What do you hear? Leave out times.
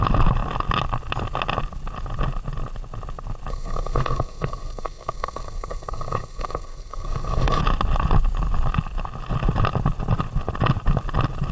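Rumbling and knocking of an action camera jostled on a running greyhound's vest.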